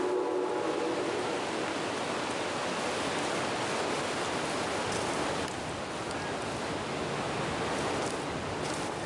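The tail of a steam locomotive's multi-chime whistle fades out in the first second and a half. After it comes a loud, steady rushing hiss with no pitch.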